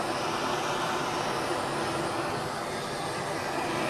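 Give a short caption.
Kitchen blowtorch flame running steadily, a continuous hiss, as it caramelizes the sugar topping of crema catalana into a crisp crust.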